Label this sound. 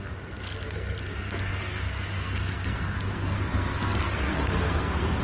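handling noise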